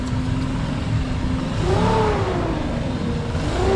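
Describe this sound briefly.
Motor of cleaning equipment running, its pitch rising and falling several times as it is throttled up and down.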